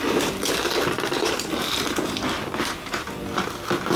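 Hands handling and opening a cardboard shipping box: irregular scraping, crinkling and clicks, with a louder knock near the end.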